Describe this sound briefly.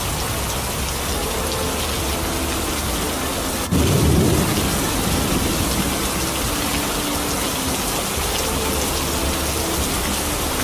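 Steady rain falling.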